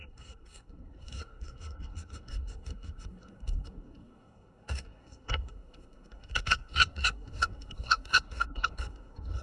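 Hand file scraping along a blue-anodized aluminium arrow-shaft antenna element in repeated short strokes, stripping off the paint and anodizing so the element will make electrical contact with the boom. There is a brief lull about three and a half seconds in, then the strokes come faster and louder near the end, with a light metallic ring.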